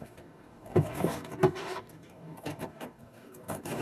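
Pull-out spray head of a chrome mixer tap and its metal hose knocking and clicking as the head is handled and pushed back into the spout: a few sharp knocks with a short rattling stretch, then more knocks and rustling near the end as it docks.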